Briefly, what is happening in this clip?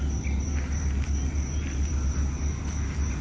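Wild birds calling in scattered short calls over a steady high-pitched whine and a low hum.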